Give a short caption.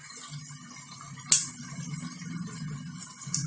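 Sabudana pakoras sizzling as they deep-fry in hot oil.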